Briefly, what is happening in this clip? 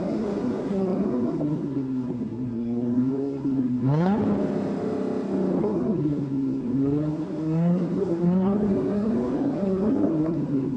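Car engine revving.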